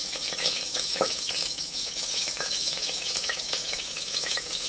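Hot oil sizzling in a steel pot as onion slices, dried red chillies, seeds and curry leaves fry for a tempering (tadka), with a steady hiss and frequent small crackles and pops.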